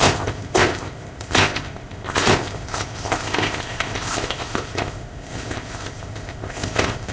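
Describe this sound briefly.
Paper shopping bag crinkling and rustling in irregular bursts and sharp crackles as a cat thrashes on it and paws at a teaser toy rubbing over the paper.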